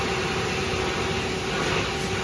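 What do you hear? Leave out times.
Scrap copper wire granulator machine running steadily: a loud mechanical rumble with a constant hum, while it discharges finished copper granules.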